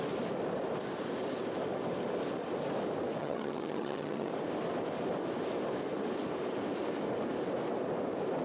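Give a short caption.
Speedboat running at speed: a steady loud rush of engine, hull on water and wind.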